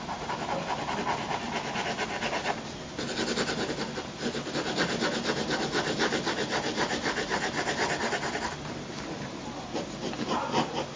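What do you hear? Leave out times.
Pencil shading on paper: quick back-and-forth scratching strokes of graphite hatching in dark areas.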